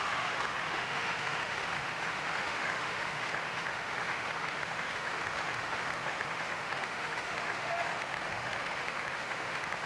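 Large audience applauding steadily, with a low steady hum underneath.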